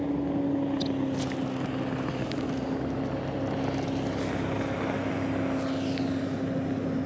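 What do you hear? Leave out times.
A motor running steadily.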